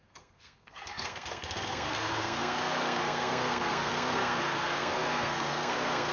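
Briggs & Stratton Quantum lawn mower engine starts about half a second in and then runs steadily, its speed wavering slightly before settling near the end. It is firing on a new spark plug that replaced one found open circuit, which was the no-spark fault.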